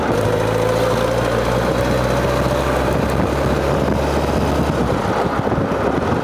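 1939 Indian 439's inline four-cylinder engine running steadily in top gear under way, a smooth purr.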